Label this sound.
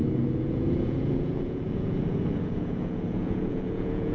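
motorcycle engine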